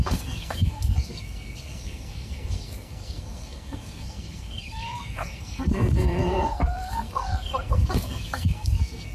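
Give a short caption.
Domestic hens clucking in short repeated calls while pecking at scattered wet grain on bark mulch, with sharp pecking taps.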